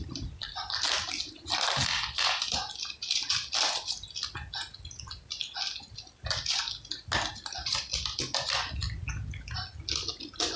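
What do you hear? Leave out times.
A cat eating dry kibble up close, its teeth crunching the pellets. The crunches come in irregular runs of crisp clicks with short pauses between mouthfuls.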